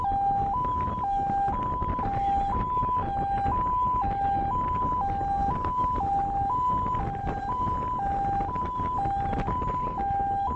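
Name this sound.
siren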